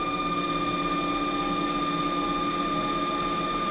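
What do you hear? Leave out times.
HAAS TL-1 CNC lathe running with its spindle turning a stainless AR-15 barrel at a steady speed: a steady machine whine of several fixed tones over a motor hum, with no change in pitch or level.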